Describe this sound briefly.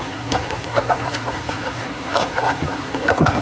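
Cardboard scraping, rubbing and rustling as a boxed product is slid and worked out of a corrugated cardboard shipping box.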